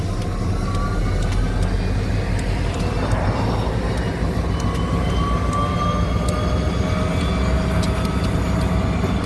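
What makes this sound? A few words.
diesel locomotive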